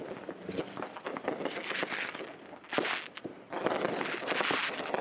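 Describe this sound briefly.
Aerial fireworks going off in a rapid, continuous barrage of bangs.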